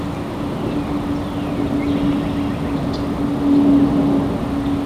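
A steady low hum and rumble runs throughout and swells briefly about three seconds in. Over it come a few faint, short, high chips from a red-winged blackbird.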